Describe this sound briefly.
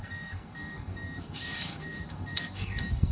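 Scattered clicks, knocks and rattles of a tie-down strap and its buckle being handled while a kayak is secured to a car's roof. Short high chirps come now and then over a faint steady high tone.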